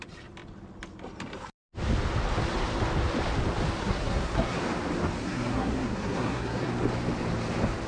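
Motorboat engine running steadily while under way, with water rush and wind buffeting the microphone; it starts abruptly about two seconds in, after a brief quieter stretch.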